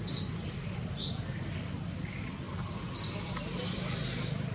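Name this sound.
bird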